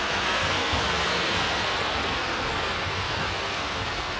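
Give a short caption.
Wind-driven rain of a thunderstorm squall line.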